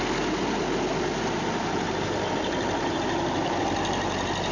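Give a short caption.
TAFE 5900 DI tractor's diesel engine running steadily while driving a rear rotary tiller through wet paddy mud.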